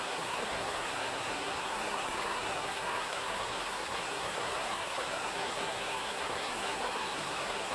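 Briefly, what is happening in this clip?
Steady, even hiss of background noise with no distinct game sounds or other events.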